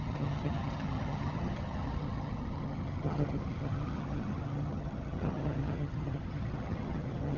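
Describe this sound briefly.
Steady rushing hiss of a steam vent (fumarole) blowing off, with wind buffeting the microphone and adding a heavy low rumble.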